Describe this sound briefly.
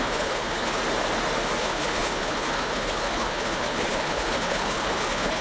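Ship's wake churning behind the stern: a steady, even rushing noise with a low hum beneath it.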